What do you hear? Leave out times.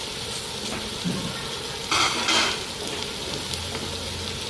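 Chana dal and karela masala sizzling gently in a cooking pot.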